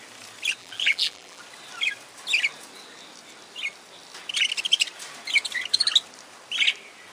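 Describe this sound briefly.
Budgerigars chirping: short, high calls at irregular intervals.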